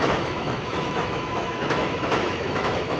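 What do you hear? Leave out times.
An R188 subway train on the New York City Subway's 7 line runs alongside the platform with loud wheel clatter, rapid clicks over the rail joints and some wheel squeal.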